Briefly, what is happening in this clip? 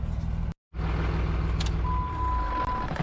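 Tractor engine running steadily.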